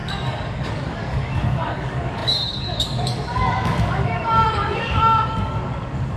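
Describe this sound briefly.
High-pitched voices of volleyball players and spectators calling out in a gym, with a few sharp smacks of a volleyball being hit or bouncing on the hardwood floor.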